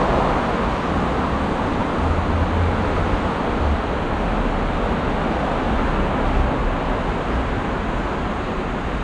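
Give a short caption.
City street ambience.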